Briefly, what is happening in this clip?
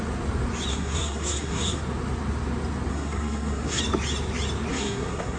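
Steady buzzing drone of many honey bees flying around an opened hive. A bird calls over it in three short runs of quick high chirps.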